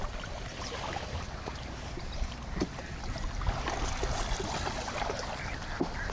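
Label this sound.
water splashing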